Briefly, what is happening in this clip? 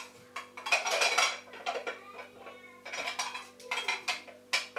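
Glass kitchenware clinking against each other and the box as pieces are unpacked, with a few short rustles of plastic wrapping. A faint steady hum runs underneath.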